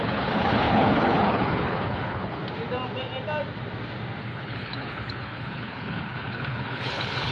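Steady motor-vehicle engine noise that swells about half a second in and then eases off.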